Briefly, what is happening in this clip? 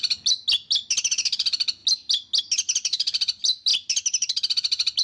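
Long-tailed shrike (cendet) singing loudly in a clear training recording.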